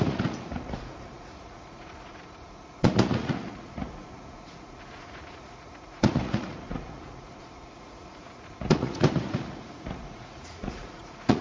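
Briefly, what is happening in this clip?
Aerial firework shells bursting overhead.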